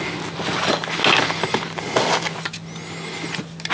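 Handling of a coil of perforated metal hanger strap and a pair of tin snips: light scraping and metallic ticks, with one sharp metallic click about a second in.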